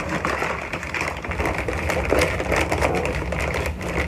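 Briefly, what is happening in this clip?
Brown paper mailer envelope rustling and crinkling as it is handled and turned, a dense run of quick irregular crackles.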